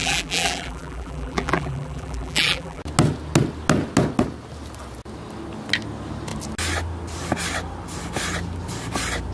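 A knife slicing grilled kebab on a wooden cutting board, then five quick, sharp blows of a meat tenderizer mallet pounding raw meat on the board, the loudest sounds here. Softer rustling of hands handling the meat follows.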